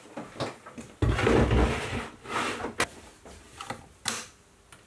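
Workshop handling sounds: a plastic tool case and hand tools being moved about, with a dull knock and rustling, then a few sharp clicks as tools are pulled from a wall rack's clips.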